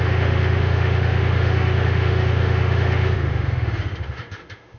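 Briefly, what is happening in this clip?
Compact tractor engine running steadily.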